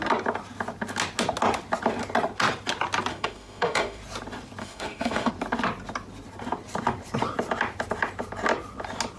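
Hand screwdriver undoing the fixing screws of a small LED floodlight: irregular clicks, scrapes and rattles of the tool against the screws and the fitting's housing. The sharpest clicks come in the first three seconds.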